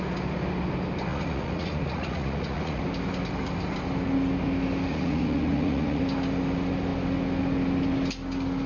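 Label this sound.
ship machinery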